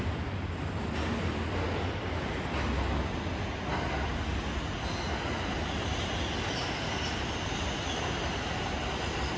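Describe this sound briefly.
R160 subway train running through an underground station with a loud, heavy rumble.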